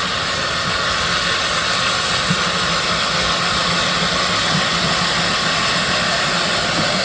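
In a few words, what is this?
steam locomotive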